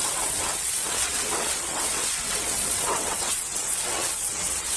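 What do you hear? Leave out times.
High-pressure washer jet blasting road grime off a truck, a loud continuous hiss.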